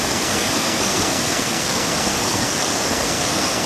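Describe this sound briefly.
A waterfall swollen by flood water pouring heavily, a loud, steady, unbroken rush of falling water and spray.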